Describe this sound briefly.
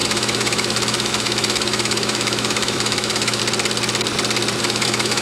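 Film projector running steadily: a constant mechanical hum and whir over hiss, unchanged throughout.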